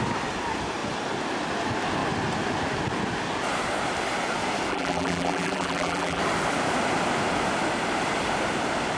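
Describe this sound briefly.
Ocean surf breaking and washing up the beach: a steady, continuous rush of waves.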